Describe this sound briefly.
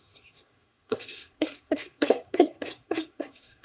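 Spackle being piped and worked onto a foam cake top by hand: a soft scraping rub comes and goes, with two runs of quick light taps.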